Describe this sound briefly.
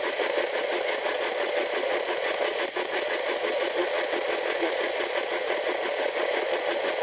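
P-SB11 dual-sweep FM spirit box scanning radio frequencies: a steady stream of rapidly chopped static hiss.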